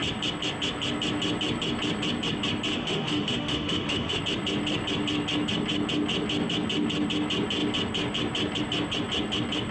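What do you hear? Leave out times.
Warco 280 metal lathe turning a cast wheel rim.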